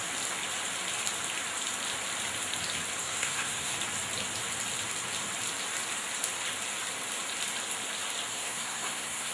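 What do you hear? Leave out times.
Heavy rain falling steadily, water streaming off the veranda roof and pattering on the wet paving and grass.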